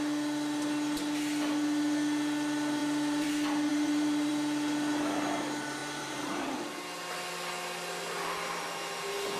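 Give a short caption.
Accu-Systems VX CNC panel machine running: its spindles whine steadily while the router cuts particleboard, with a rough cutting noise that swells and drops off several times as the tools engage and lift.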